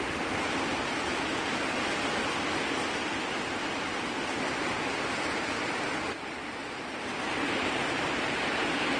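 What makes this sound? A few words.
rain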